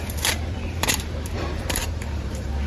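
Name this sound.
screwdriver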